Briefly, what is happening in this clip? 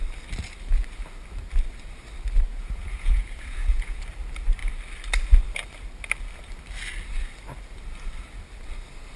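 Footsteps through leafy forest undergrowth, with leaves and twigs crackling now and then, over a low, uneven rumble of wind and handling noise on a body-worn camera's microphone.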